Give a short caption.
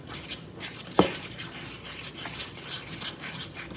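A utensil stirring a thin flour, cornstarch and club-soda batter in a bowl, scraping and clicking in quick repeated strokes.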